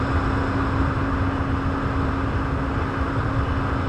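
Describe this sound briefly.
Jet ski engine running at a steady speed, holding one unchanging tone under a constant rushing noise.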